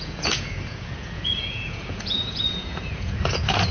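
A bait catapult is fired once, giving a sharp snap about half a second in; two shorter clicks follow near the end. Small birds chirp repeatedly in the background.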